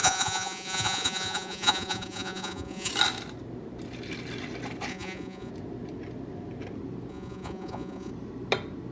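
Nugget ice clattering and clinking into a glass Weck jar for about four seconds, then a shorter, softer pour of liquid over the ice. A single sharp clink comes near the end, over a steady low hum.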